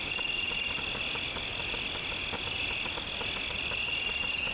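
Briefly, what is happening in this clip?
Night chorus of crickets trilling steadily.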